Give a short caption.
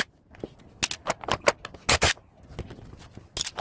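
Plastic dehumidifier housing parts being knocked, scraped and pulled apart on concrete, a string of irregular clacks and scrapes, with short runs of a cordless driver backing out screws from the caster base.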